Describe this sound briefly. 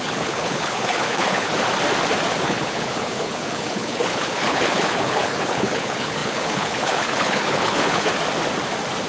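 Ocean waves lapping gently.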